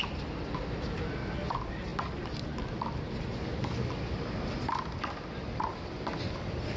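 One-wall handball rally: a small rubber handball smacked by open hands and rebounding off the concrete wall and court, a string of sharp smacks at uneven intervals, the loudest about four and a half seconds in and near the end, over a steady outdoor background hum.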